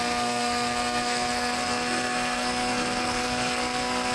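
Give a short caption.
Electric motor and propeller of a Skywalker 168 model plane running in flight, a steady whine over rushing air.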